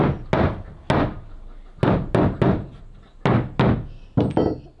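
A hammer striking a wooden wall board: about ten sharp blows, in quick runs of two or three with short pauses between.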